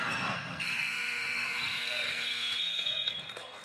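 Gymnasium scoreboard buzzer sounding one steady tone for about two seconds, starting just under a second in. Voices in the gym come before it, and a basketball bounces near the end.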